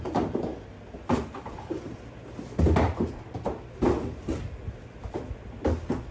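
Cardboard shipping boxes being handled and packed with fruit: irregular knocks, thumps and scrapes, the loudest a little after two and a half seconds in.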